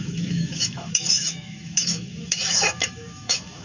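Flat metal spatula scraping and clinking against a metal kadai in irregular strokes while ground spices are stirred into hot oil and ghee, with a light sizzle underneath.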